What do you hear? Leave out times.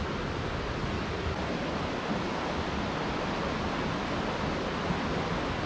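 Steady rush of a river running over rocks.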